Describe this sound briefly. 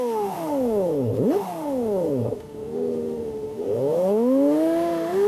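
Lotus Evora's V6 through its sports exhaust, played back sped up so it sounds high and thin: the car accelerates hard through a run of upshifts, each rising note dropping back at the shift, fading as it pulls away.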